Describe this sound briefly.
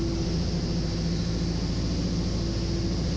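Van's RV light aircraft's piston engine and propeller running steadily in flight, heard inside the cockpit with loud wind hiss over the canopy.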